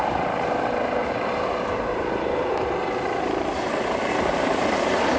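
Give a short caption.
Eurocopter H135 (EC135) twin-turbine helicopter running at close range.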